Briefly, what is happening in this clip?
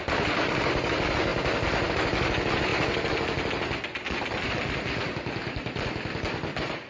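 Heavy gunfire: many shots in rapid, overlapping bursts, one run after another.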